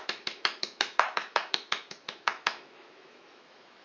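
A paprika shaker being shaken over a bowl makes quick, even clicks at about six a second. It stops suddenly a little under three seconds in.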